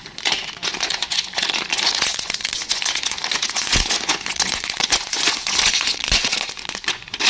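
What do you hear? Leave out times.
Plastic candy wrapper of a marshmallow stick being crinkled and torn open by hand.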